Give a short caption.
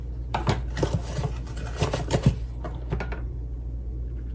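Clear plastic plant cup and its paper-towel packing being handled and pulled open.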